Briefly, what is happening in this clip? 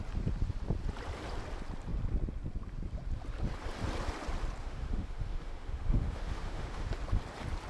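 Wind buffeting the microphone over choppy open water.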